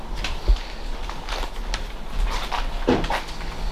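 Rear cargo door of a Ram ProMaster City van being handled and swung open: a series of short latch clicks and knocks over a steady low rumble.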